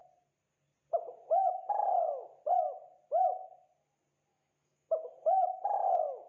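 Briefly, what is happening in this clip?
Spotted dove cooing.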